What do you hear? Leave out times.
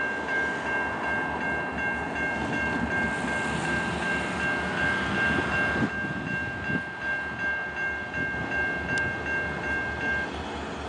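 A train running by with steady rumble and wheel noise.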